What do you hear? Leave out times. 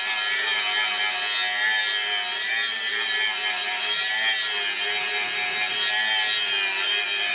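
Electric angle grinder with an abrasive disc grinding a steel machete blade.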